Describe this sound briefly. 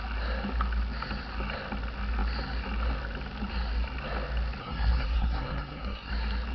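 Steady wind rumble and tyre-on-tarmac noise picked up by a camera riding on a mountain bike, with small scattered rattles and clicks from the bike.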